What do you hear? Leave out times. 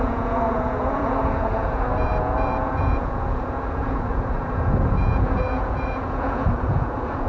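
MJX Bugs 3 Pro quadcopter's motors and propellers humming overhead, with wind noise.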